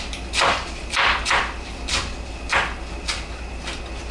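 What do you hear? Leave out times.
Knife chopping vegetables on a cutting board.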